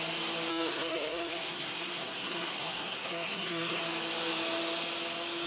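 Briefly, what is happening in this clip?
Numatic Henry canister vacuum running with a battery-powered EBK360 DC electric power nozzle attached, being pushed over carpet: a steady motor hum with a whine on top that wavers slightly as the nozzle moves.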